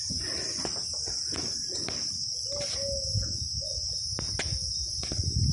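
Steady, high-pitched chorus of insects, with a few sharp clicks.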